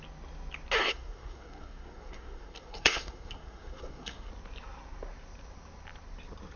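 Close-miked eating of spaghetti: a short slurp of a noodle about a second in, a sharp click about three seconds in, and small mouth clicks and chewing sounds between.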